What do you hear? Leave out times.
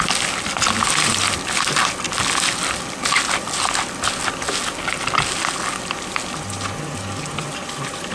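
A gloved hand squishing and kneading sticky cooked rice mixed with seasoned laver flakes in a glass bowl.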